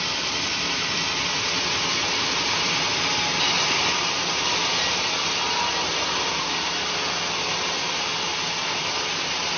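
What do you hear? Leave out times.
Vertical band resaw running with its blade cutting lengthwise through a mahogany beam.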